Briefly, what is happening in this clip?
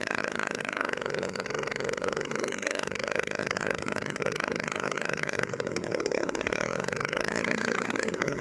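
3W 55 single-cylinder two-stroke petrol engine of a giant-scale model Spitfire running at taxi power.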